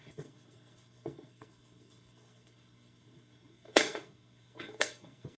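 Light handling noises: a few faint clicks and knocks, then two short, louder rustling brushes about three and a half and four and a half seconds in, over a low steady hum. The sound cuts off suddenly to silence near the end.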